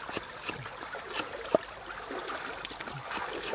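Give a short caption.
Cleaver chopping green onions on a chopping board.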